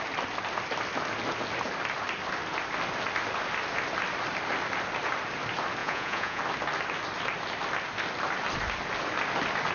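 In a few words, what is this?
applause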